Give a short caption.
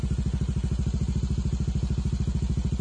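Yamaha NMAX scooter's single-cylinder engine breathing through an Arrow racing muffler made for the Kawasaki Z800.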